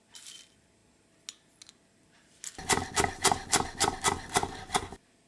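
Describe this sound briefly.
Soft, brief rustles as pumpkin seeds are sprinkled onto a bowl of soup.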